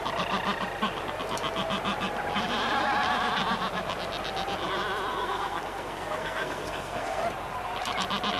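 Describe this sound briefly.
Black-browed albatrosses calling.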